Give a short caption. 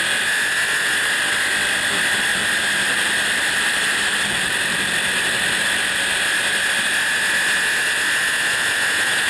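Onboard sound of a Dallara-Volkswagen Formula 3 car's four-cylinder engine running flat out at a steady high pitch.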